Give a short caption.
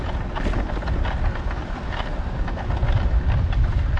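Riding noise from a bicycle on cold, snowy pavement. There is a steady low rumble, like wind on the microphone, with constant small clicks and rattles from the tyres and bike.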